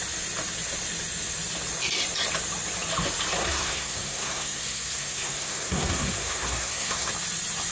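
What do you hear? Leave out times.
Kitchen tap running into a stainless steel sink as raw chicken pieces are rinsed by hand, a steady hiss of water with a few clatters and knocks from the handling.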